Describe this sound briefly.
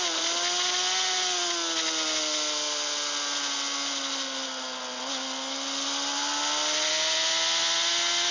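Honda CBR600RR's 600 cc inline-four engine running at high revs on track, with wind rushing past.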